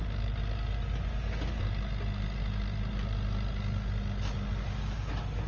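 Sumitomo S160 excavator's diesel engine running steadily at close range while the machine digs wet mud, with a couple of brief clicks or knocks about four and a half seconds in and near the end.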